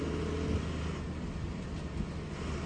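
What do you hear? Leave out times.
KSRTC Minnal express bus running at speed, heard from inside: a steady engine drone under road and tyre noise.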